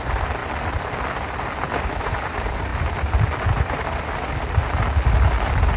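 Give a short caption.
Steady rain falling, heard as an even hiss.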